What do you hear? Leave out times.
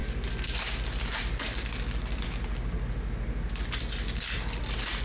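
Foil trading-card pack wrappers crinkling as packs are torn open and the cards are pulled out and flipped through, in bursts with short pauses, over a low steady hum.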